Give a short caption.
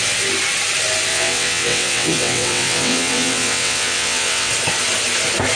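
Chopped onion and garlic sizzling steadily in olive oil in a wok.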